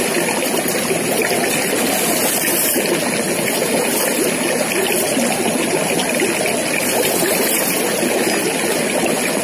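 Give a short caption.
Shallow stream flowing and trickling steadily over stones, with a few soft clicks now and then.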